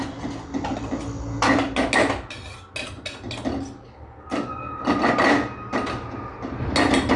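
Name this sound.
whisk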